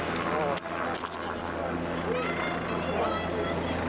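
A steady, low engine-like drone under scattered voices, with a few sharp clicks about a second in.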